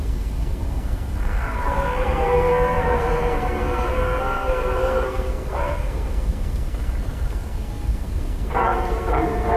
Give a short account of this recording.
En Forêt de Mormal, arrivé un peu tard pour avoir également le cri des chouettes en proximité, ce brame du cerf nous est offert avec le son du clocher en lointain. Sonosax SXM2D2 DPA 4021 dans Albert ORTF sur iPhone